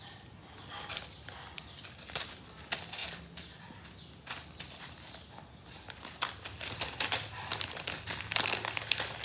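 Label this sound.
rustling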